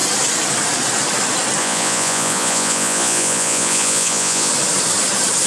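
Steak sizzling in hot oil in a frying pan, a steady hiss. A short click about four seconds in as a spatula turns the steak.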